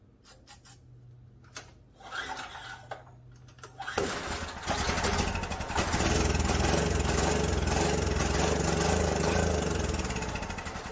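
A short hiss of starting-fluid spray, then the Generac LP5500 generator's engine catches about four seconds in and runs steadily before dying away near the end. It is running on starting fluid alone because its propane demand regulator no longer regulates the flow of propane.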